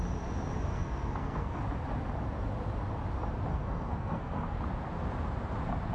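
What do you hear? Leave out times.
Steady road traffic noise.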